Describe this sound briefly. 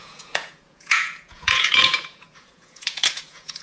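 Cooked lobster shell being cracked and broken apart by hand and with a knife: irregular sharp cracks and crunches.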